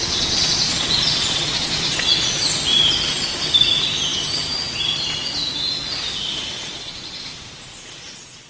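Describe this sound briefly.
Birds singing.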